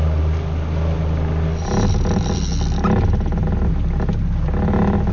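Boat engine running steadily at trolling speed. About two seconds in, the sound turns rougher and fuller, with a brief high whine.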